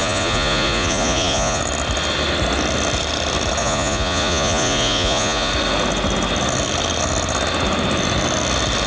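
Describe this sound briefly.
Electric hand mixer running steadily, its beaters whipping egg yolks and sugar.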